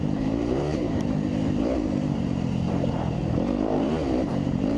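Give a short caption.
Yamaha WR250F four-stroke single-cylinder dirt bike engine revving hard under load. Its pitch climbs and drops again and again as the throttle is worked around the track.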